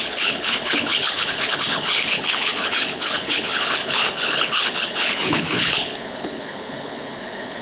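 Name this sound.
sandpaper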